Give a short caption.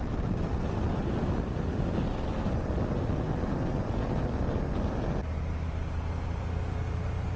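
Heavy wind rush over the rider's microphone at about 150 km/h, with a KTM Duke 390's single-cylinder engine running underneath.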